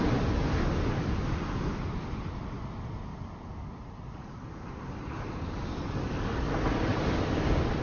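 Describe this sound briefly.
Ocean surf: waves breaking and washing in.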